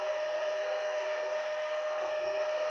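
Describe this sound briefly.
A machine running with a steady whir and one steady tone.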